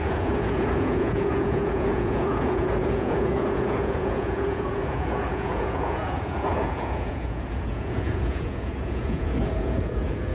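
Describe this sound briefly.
Toei 6300-series subway train heard from inside the car, running over the rails with a few clacks from rail joints.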